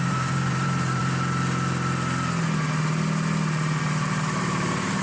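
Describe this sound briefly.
12-rotor Wankel rotary engine running.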